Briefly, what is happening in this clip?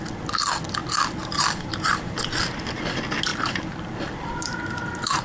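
A person biting into and chewing crispy snack chips close to the microphone.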